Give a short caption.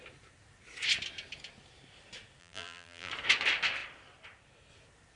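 Thin stainless steel heat-treating foil crinkling and rustling under a hand, in three short bursts, as a steel block is handled on it for wrapping.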